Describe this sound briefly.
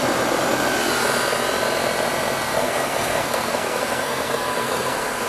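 Outdoor air-conditioning condensing unit running steadily: an even rush of air from the condenser fan with a faint hum. The R-410A system is running low on refrigerant, with suction pressure near 58 psi.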